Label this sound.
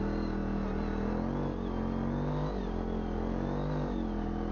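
ATV engine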